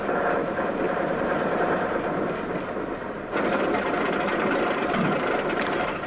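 A motor vehicle's engine running at low speed as it pulls up, with a fast, even mechanical ticking. One sharp click comes about four and a half seconds in.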